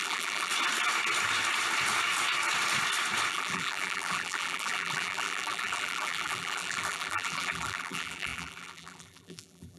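Audience applauding, a steady clatter of many hands clapping that tapers off and dies away over the last couple of seconds.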